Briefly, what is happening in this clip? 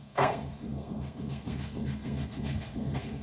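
Kitchen knife working an eggplant on a wooden cutting board: irregular sharp taps of the blade and peel on the board, with scraping between.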